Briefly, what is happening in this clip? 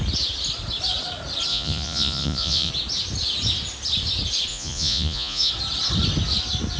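Many small birds chirping densely and continuously, with an uneven low rumble underneath.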